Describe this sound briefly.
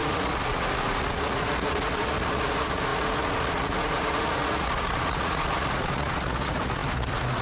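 Motorcycle engine running at road speed, heard from on the bike over a steady rush of noise.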